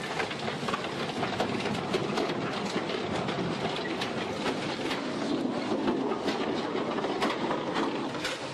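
Steel hull of a container ship grinding and scraping along the concrete wall of a canal lock: a dense, loud scraping noise shot through with many sharp cracks, easing off a little near the end.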